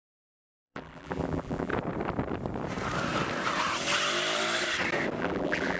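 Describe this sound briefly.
A Ford Mustang's engine revving hard while its tyres squeal and skid as it powers out and slides into a turn.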